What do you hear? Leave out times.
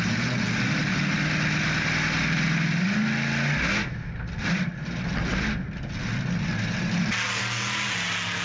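Monster truck engine running hard and revving up and down as the truck drives over a row of crushed cars.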